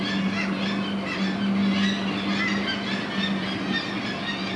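A seabird cliff colony calling, a dense overlapping chorus of short calls, over the steady hum of the boat's engine.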